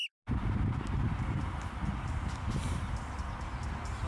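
Half a second of silence, then outdoor ambience: a steady low rumble of wind on the microphone, with a few faint ticks.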